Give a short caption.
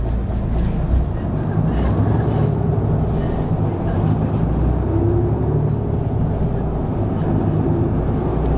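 Nishitetsu city bus running, heard from inside the cabin: a steady low diesel engine rumble with road noise.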